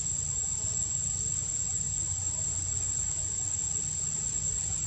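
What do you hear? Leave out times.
A steady, unbroken high-pitched insect chorus over a low, steady rumble.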